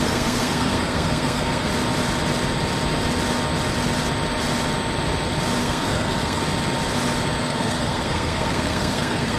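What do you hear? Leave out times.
Bixler 2 electric RC motor glider in flight, heard from its onboard camera: the brushless motor and pusher propeller give a steady whine over a constant rush of air and wind on the microphone.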